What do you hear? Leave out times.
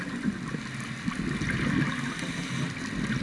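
Scuba regulator exhaust bubbles heard through an underwater camera housing.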